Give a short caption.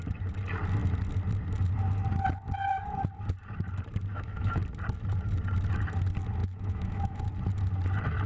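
Mountain bike ridden along muddy, snowy singletrack, heard through a GoPro: a steady low rumble of wind and tyre noise.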